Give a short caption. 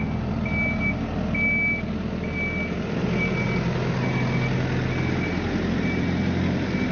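Hidromek backhoe loader's diesel engine running and changing pitch as the machine drives and works dirt with its front bucket.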